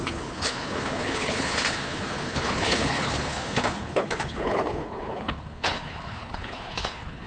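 Skateboard trucks grinding along a metal handrail and the board clattering on concrete steps, heard as about half a dozen sharp knocks and scrapes, over steady city traffic noise.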